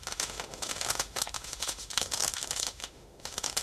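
Thin plastic packaging crinkling as small bags of diamond painting drills are handled, an irregular run of crackles with a short pause about three seconds in.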